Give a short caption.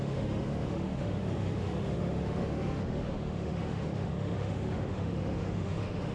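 Open 500 outlaw dirt kart engine running hard at a fairly steady pitch, loud and unbroken.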